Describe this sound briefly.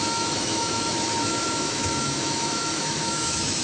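Overhead crane travelling: steady mechanical running noise of its electric travel drives and wheels on the rails.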